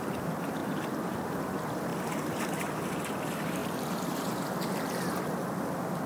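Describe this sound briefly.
A steady low rumble of riverside noise as small ripples wash over the shingle and mud foreshore.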